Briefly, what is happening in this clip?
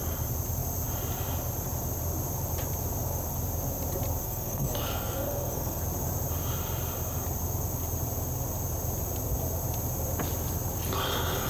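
Soldering iron held against a wire splice.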